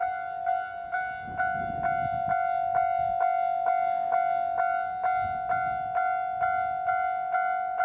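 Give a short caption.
Japanese level-crossing warning bell ringing in a rapid, even repeat.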